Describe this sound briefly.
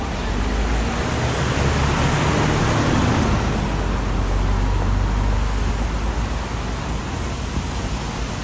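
Steady city traffic noise with a low rumble.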